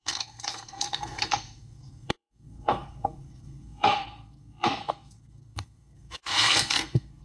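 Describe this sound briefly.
Kitchen knife chopping on a cutting board.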